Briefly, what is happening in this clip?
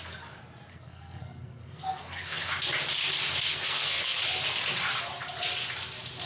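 Bucket bath: water scooped from a bucket with a plastic dipper and poured over the body, splashing onto a concrete floor.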